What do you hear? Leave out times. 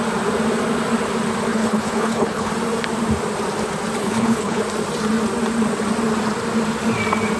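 Many honey bees humming around an opened hive: a steady, even drone.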